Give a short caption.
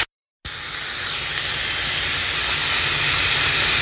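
Diced chicken and vegetables sizzling in a nonstick frying pan while being stirred with a wooden spoon, with faint scrapes of the spoon against the pan. The sizzle drops out briefly a few times.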